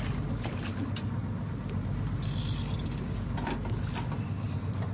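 Steady low hum of the boat's idling engine, with the mechanical whirr and light clicks of a conventional fishing reel being cranked.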